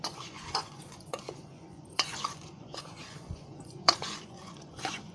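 A steel spoon scraping and clinking against a metal bowl while stirring boiled potato cubes coated in ground peanuts and sugar, with irregular taps and scrapes every half second or so.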